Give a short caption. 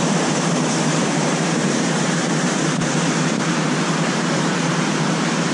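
Steady hiss of aquarium aeration and water circulation: air bubbling up from an airstone through a large tank.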